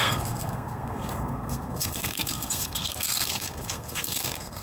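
Masking tape being peeled off freshly spray-painted truck bodywork: irregular tearing noises that start about two seconds in.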